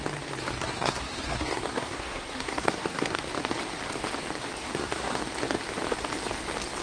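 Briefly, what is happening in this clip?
Steady rain falling on a concrete lane covered in a thin sheet of water, a dense hiss of countless drops splashing on the wet surface.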